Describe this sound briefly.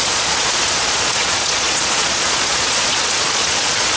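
Steady rain.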